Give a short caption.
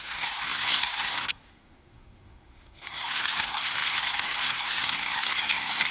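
Hand ice auger drilling into ice, its blades grinding and scraping in two spells.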